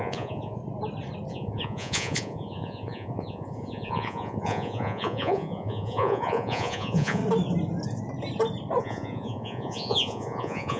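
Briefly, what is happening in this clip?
Chickens at feeding: chicks peeping in quick short chirps throughout while a hen clucks.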